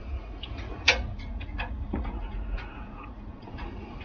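Light, irregular metal clicks and taps as a Herschede tubular-chime hammer is handled and fitted back onto the movement's hammer rack, with the sharpest click about a second in.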